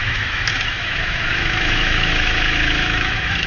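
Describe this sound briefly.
Indoor rental go-kart engines at racing speed, the pitch climbing on each straight and dropping back as the kart lifts off for the corners, with a steady rushing noise underneath.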